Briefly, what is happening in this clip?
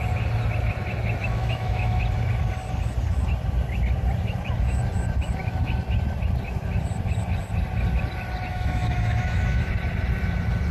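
Diesel engine of heavy farm machinery running steadily.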